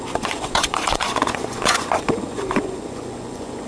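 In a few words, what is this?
dog chewing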